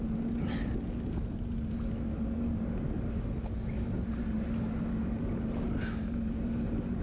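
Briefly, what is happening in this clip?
Jet ski engine running steadily at one low pitch, under heavy wind buffeting on the microphone.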